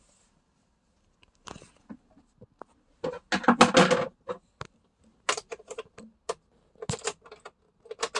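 A bunch of keys jangling and clicking in short clattering bursts, loudest about three and a half seconds in, with a few sharp clicks after: the ignition key being handled before the truck is started.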